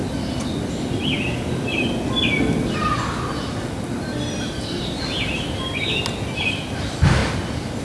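Small birds chirping in short, quick phrases, in two spells, over steady low outdoor background noise, with a single sudden thump near the end.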